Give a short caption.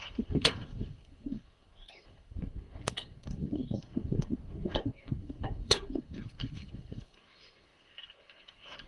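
Sharp metal clinks and knocks as steel hitch pins and linch pins on their chains are handled and fitted into a tractor's steel drawbar bracket, with rubbing handling noise between them. A few short bird chirps sound in the background.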